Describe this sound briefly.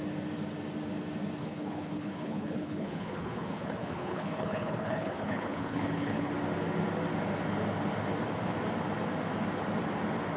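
Diesel railcar running slowly, heard from inside the cab, with a steady engine drone and track noise.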